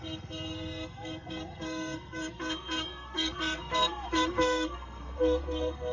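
Vehicle horns tooting in a string of short blasts, loudest about three to four seconds in. Under them is the low running of a passing SUV and motorcycles.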